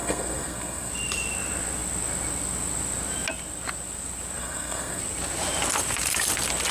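Insects shrilling steadily on one high note, with a single sharp click about three seconds in and scattered crackling rustles near the end.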